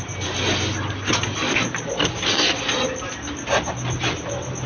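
Light handling noises as a cloth and plastic things are picked up and moved about on a wooden shelf: small rustles and clicks, with one short, louder rustle or scrape about two and a half seconds in.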